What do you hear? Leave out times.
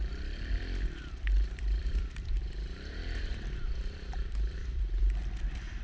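Kawasaki KLX110 dirt bike's small single-cylinder four-stroke engine revving up and down as it is ridden, its pitch rising and falling repeatedly, over a steady low rumble of wind on the microphone.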